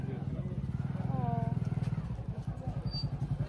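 A small engine running close by: a steady, low, pulsing hum that grows louder near the end, with another person's voice over it.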